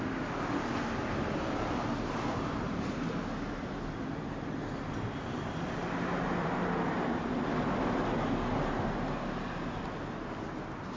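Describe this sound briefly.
Road traffic noise: a vehicle going by on the street.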